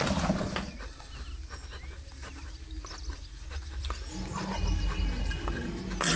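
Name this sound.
footsteps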